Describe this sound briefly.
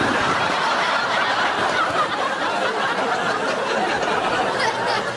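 Crinkling of a black plastic bin bag being rummaged.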